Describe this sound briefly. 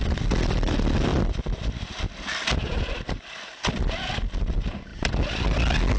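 Hobbyking Basher Nitro Circus 1/8 scale 4WD monster truck driving over rough grass and gravel, heard through its onboard FPV camera: steady rumble and wind buffeting on the microphone.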